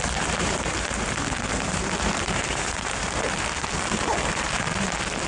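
Steady rain falling, with many small drop ticks close to the microphone. Near the end a high, steady whistle note begins.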